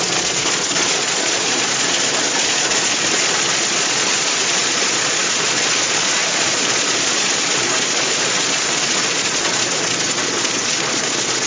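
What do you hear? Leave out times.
Hail and heavy rain pelting a car's roof and windscreen, heard from inside the car as a loud, steady noise.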